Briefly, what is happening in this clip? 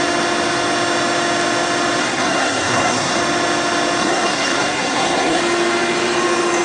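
Okamoto 12 x 24 surface grinder running.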